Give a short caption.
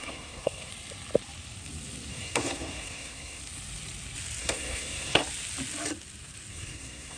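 Chicken pieces sizzling as they fry in a pan while a metal slotted spatula stirs them, with a few sharp clinks of metal on the pan.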